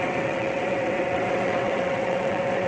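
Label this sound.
machine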